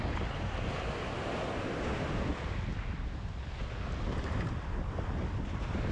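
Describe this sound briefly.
Wind buffeting the microphone over a steady wash of surf.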